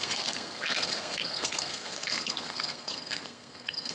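Insects chirping in a steady high trill, with scattered light clicks and ticks.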